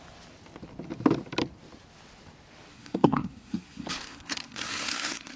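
A few sharp knocks, then a plastic bag crinkling and rustling as it is handled, for about a second and a half from about four seconds in.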